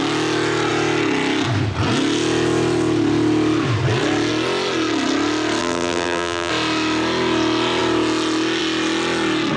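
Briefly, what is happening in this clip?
Rock bouncer buggy's engine running hard on a dirt hill climb.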